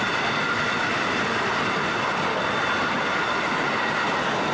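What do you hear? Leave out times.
Long freight train's container wagons rolling past on the rails: a steady rumble and clatter of wheels, with several steady high-pitched tones above it.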